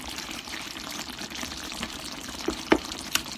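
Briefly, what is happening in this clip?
Wooden spatula stirring and scooping saucy chicken and pork adobo in coconut milk in a metal pan.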